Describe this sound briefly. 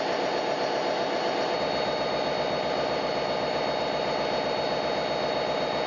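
NJ Transit PL42AC diesel-electric locomotive's 16-cylinder EMD 710 engine running steadily as the train creeps past at close range.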